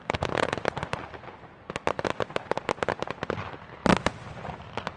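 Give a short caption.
A fireworks display.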